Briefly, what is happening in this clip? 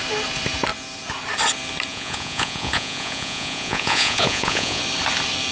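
Steady electrical hum with scattered faint clicks and ticks, starting just after a brief dead-silent cut.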